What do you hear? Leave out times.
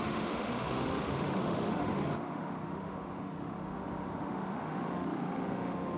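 A double-decker bus's diesel engine running close by as it moves along the street, amid town traffic.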